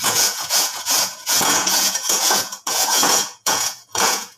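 Raw potato being grated on the coarse side of a stainless steel grater: rough rasping strokes repeated about twice a second.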